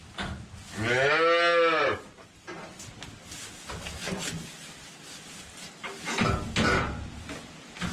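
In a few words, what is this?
cow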